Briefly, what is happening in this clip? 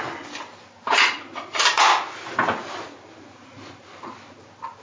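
Clattering knocks and clicks of workshop tools being handled on a bench.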